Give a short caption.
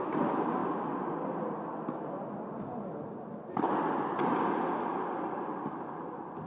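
Frontenis rally.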